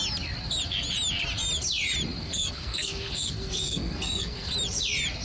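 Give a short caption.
Blackbird nestlings begging: rapid, high-pitched chirping without pause, with a few louder calls that slide downward.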